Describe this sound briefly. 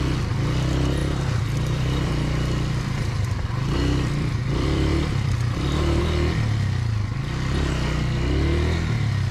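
Dirt bike engine running at low trail speed, heard from on the bike, its note rising and falling irregularly as the throttle is worked.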